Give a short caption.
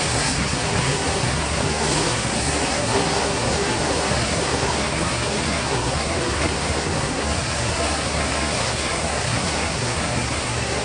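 Sea waves breaking and washing over flat shoreline rocks: a steady rush of surf with a low rumble underneath.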